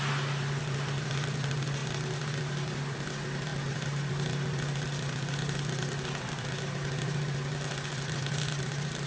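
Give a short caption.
TIP TIG welding arc on 904 stainless steel under argon, running continuously: a steady hissing, crackling arc noise over a constant low hum.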